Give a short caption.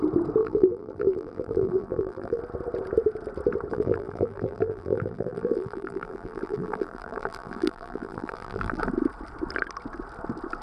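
Underwater ambience picked up by a submerged camera: water gurgling and sloshing.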